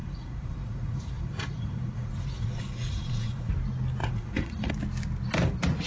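A steady low hum, then from about four and a half seconds in, scattered knocks and clicks of the clear plastic humidity tote being handled and bumped. The loudest knock comes at about five and a half seconds.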